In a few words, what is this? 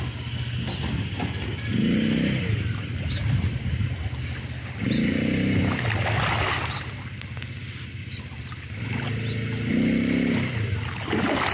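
fish splash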